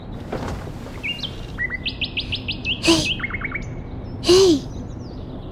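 Morning birdsong: small birds chirping, with quick trills of rapidly repeated notes starting about a second in. Over it come two short breathy voice sounds, a brief one near the middle and a louder, longer one about a second later, each with a low pitch that bends up and down.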